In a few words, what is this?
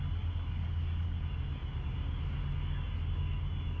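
ambience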